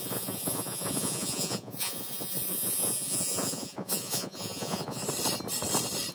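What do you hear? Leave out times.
Wood lathe turning a workpiece, a cutting tool shearing the spinning wood with a steady hiss broken by frequent abrupt short gaps.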